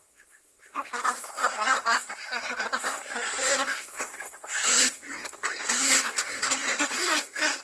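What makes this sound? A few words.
duck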